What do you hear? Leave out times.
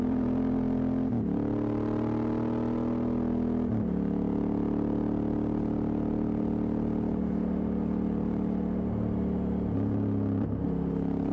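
Honda Africa Twin CRF1000L's parallel-twin engine running under way, its pitch rising and falling with the throttle and dropping sharply several times at gear changes.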